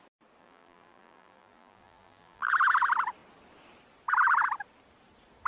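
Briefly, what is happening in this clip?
A repeated animal call.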